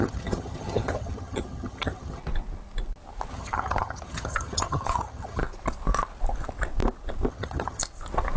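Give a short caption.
Biting and chewing a chocolate-coated ice cream bar: the hard chocolate shell cracks in many small crisp clicks and crackles, with chewing in between.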